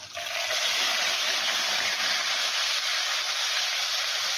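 Crushed ginger-garlic paste sizzling loudly in hot oil in a wok. The sizzle starts suddenly as the paste goes in, holds steady, and cuts off abruptly near the end.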